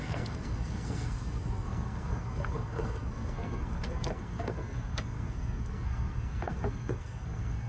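Steady low rumble with scattered light clicks and taps from a metal spatula on a flat-top griddle and from food being handled.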